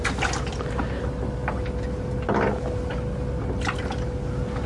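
Water dripping and splashing in short bursts over a steady low hum, with the loudest splash about two and a half seconds in.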